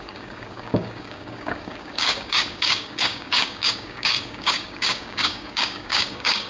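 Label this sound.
spice grinder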